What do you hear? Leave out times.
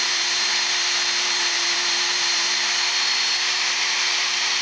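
Work Sharp Ken Onion Edition electric belt sharpener running steadily while a steel chisel is ground on its abrasive belt. The sound is a continuous grinding hiss with a thin, steady high whine from the motor.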